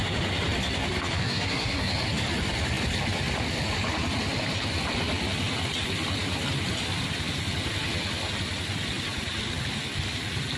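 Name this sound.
motor scooter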